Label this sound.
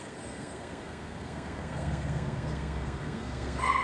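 outdoor ambience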